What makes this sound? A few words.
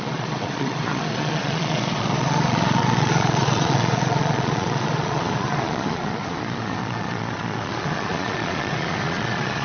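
vehicle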